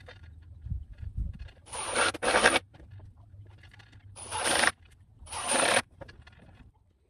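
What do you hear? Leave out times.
Cordless impact driver running in six short bursts, driving screws that fasten hinges to a wooden cabinet door.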